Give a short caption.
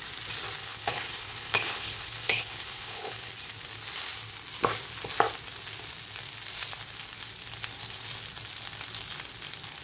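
Soaked basmati rice sizzling in melted ghee and butter as it is stirred and toasted in a nonstick pot with a wooden spatula: a steady hiss, with scattered clicks and scrapes of the spatula against the pot. The rice is being toasted until its grains turn glossy.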